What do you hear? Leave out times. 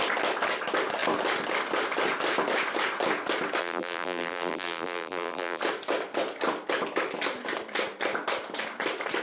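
A small audience applauding.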